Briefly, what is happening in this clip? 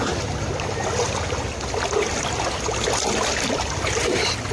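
Several people wading through deep floodwater, the water sloshing and splashing around their legs.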